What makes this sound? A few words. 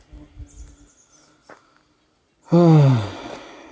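sigh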